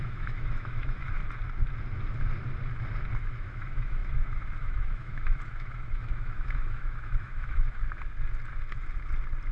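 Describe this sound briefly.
Wind rushing over the microphone of an action camera mounted on a mountain bike at speed, over the rumble of knobby tyres rolling on a gravel road.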